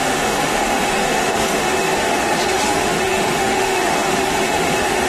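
A steady, faint machine hum with two even pitches, and a few faint clicks about one and a half and two and a half seconds in.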